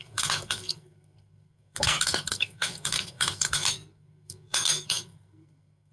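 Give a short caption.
Spoon clinking and scraping against a bowl and a metal kadhai as ghee is scooped out and knocked off into the pan: clusters of sharp clinks and scrapes.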